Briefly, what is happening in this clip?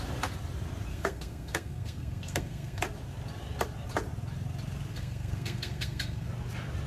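Street market ambience: a steady low rumble with irregular sharp clicks and clinks.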